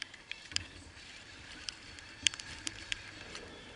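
Sharp, irregular clicks and knocks from gear being handled on a plastic fishing kayak, the loudest about halfway through, over a steady wash of choppy water and wind.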